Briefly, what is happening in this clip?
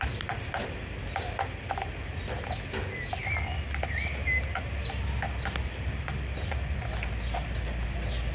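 A crow's beak pecking and tapping at a torn plastic ping-pong ball on cobblestones.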